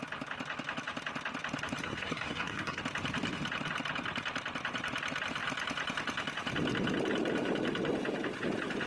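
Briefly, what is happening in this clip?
Single-cylinder diesel engines of two-wheel walking tractors chugging steadily as they haul trailers loaded with rice sacks, with several louder surges.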